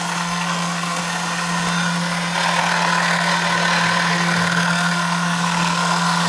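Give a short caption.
Battery-powered 1960s Cragston Playboy tin toy's electric motor and gear train running steadily with a whirring hum.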